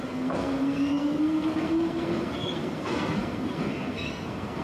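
Hankyu 3000-series electric train pulling away around a curve: its motor whine rises slowly in pitch as it accelerates. A sharp clack of the wheels comes about half a second in and another at three seconds, with short high squeals from the wheels on the curve in between.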